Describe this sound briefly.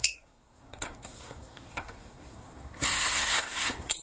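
Blue Piranha hand-lever stone biter snapping chips off the edge of a stone slab.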